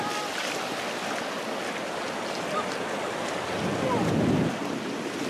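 Surf washing in over the shallows with wind on the microphone, swelling to a louder rush about three and a half seconds in.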